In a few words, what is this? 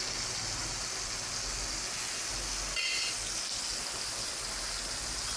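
sizzling butter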